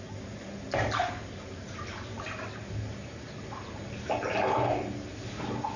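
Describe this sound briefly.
Tap water pouring into a bathtub while legs in wet shoes splash and slosh in the water.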